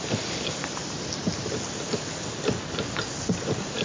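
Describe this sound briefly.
Backpack sprayer wand spraying green wood end sealer onto the ends of stacked boards: a faint steady hiss with scattered light taps and clicks at irregular intervals.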